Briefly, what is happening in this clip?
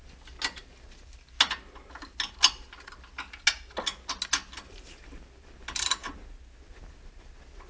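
Ratchet wrench clicking and hand tools knocking on metal in scattered bursts as the brake caliper's mounting bolts are tightened, with a few sharper knocks.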